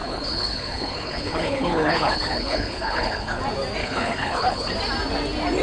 tokyo, asakusa, stores, wind bells
a large scale of small stores leading to the asakusa temple - a t one store an ensemble of wind bells
international city scapes - social ambiences and topographic field recordings